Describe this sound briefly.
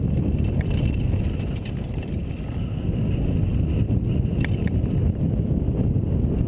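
Wind buffeting the microphone of a helmet-mounted camera on a downhill mountain bike, mixed with tyre rumble on the dirt trail.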